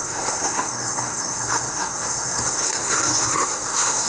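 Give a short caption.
A hobby knife blade cutting through the small tabs that hold die-cut cardboard rocket fins in their sheet. Faint scattered clicks and scratches come as the blade pops through the tabs and the sheet is handled, with a faint steady tone underneath.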